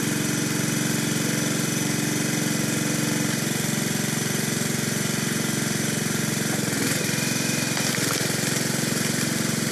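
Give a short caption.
Small gas engine driving the hydraulic pump of a homemade log splitter, running steadily.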